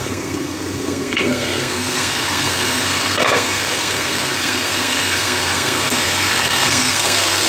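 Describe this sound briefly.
Potatoes and spices sizzling steadily in a karai as they are sautéed in the masala, with a few sharp knocks of a metal ladle against the pan.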